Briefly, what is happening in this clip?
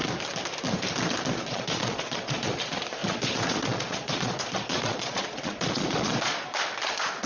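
A dance troupe's live percussion.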